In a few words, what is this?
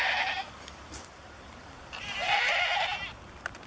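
goat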